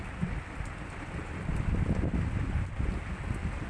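Heavy rain falling steadily, an even hiss, with a low rumble swelling about two seconds in.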